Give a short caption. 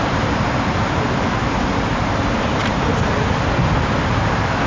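Steady road traffic noise.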